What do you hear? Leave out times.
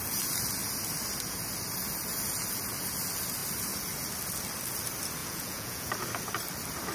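Meat sizzling in a cast-iron skillet over a small wood fire: a steady frying hiss with scattered crackles and pops from the burning sticks.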